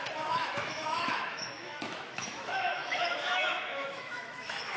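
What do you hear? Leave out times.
A basketball being dribbled and bouncing on a hardwood gym floor, heard as scattered knocks. Indistinct voices from spectators and players run throughout.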